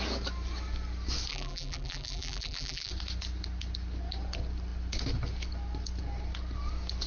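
Plastic wrapper of a hockey card pack crinkling and crackling as fingers pick it up and start tearing it open, in quick irregular clicks that are thickest about one and a half to three and a half seconds in and again near the end.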